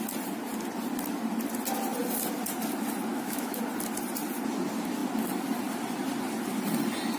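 Plastic basket-weaving wire strands ticking and rubbing faintly as they are threaded and pulled through a weave, over a steady low background hum.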